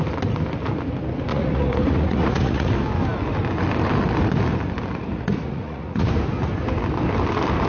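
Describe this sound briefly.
Large aerial fireworks display at close range: a continuous barrage of booming shell bursts with many sharp bangs and crackles layered over a steady rumble.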